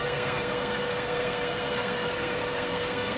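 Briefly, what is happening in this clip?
Milling machine spindle running with a steady whine while cutting an aluminium block.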